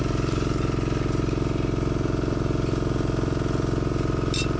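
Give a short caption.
A small engine running steadily at an even speed, with a fast low flutter and no change in pitch or level.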